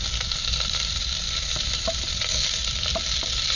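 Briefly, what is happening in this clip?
Sliced sausage and onion sizzling in a cast-iron goulash kettle over a fire, frying for the goulash base.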